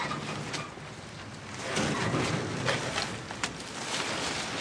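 A large woven-plastic bulk bag loaded with debris being dragged and heaved over stone paving: a rough rustling and scraping, quieter for a moment and then louder from about two seconds in, with a few sharp clicks.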